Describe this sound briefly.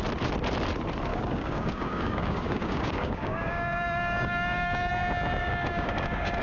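Wind rushing hard over the microphone of a chest-mounted camera riding the Mako steel hyper coaster as the train runs through its course.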